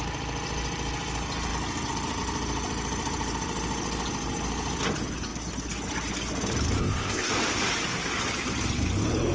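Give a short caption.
2006 Mercury 9.9 hp four-stroke outboard running in a water test tank.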